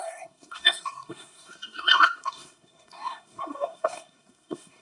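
Dog giving a string of short whimpers and yips, with a few light knocks among them.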